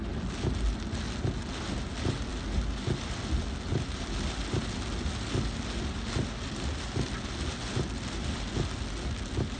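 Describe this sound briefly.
Heavy rain falling on a car's roof and windshield, heard from inside the moving car over a steady low rumble of the car and its tyres on the wet road.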